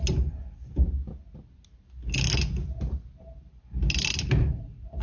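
Socket ratchet clicking as it turns a nut down the steering shaft, loading the tilt column's spring stack so the snap ring can be seated. A few light clicks come first, then three quick bursts of clicking about a second apart.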